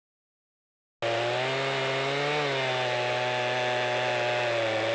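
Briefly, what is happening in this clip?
Gas chainsaw running at full throttle, ripping lengthwise into an elm log, its engine pitch dipping briefly now and then as the bar bites under load.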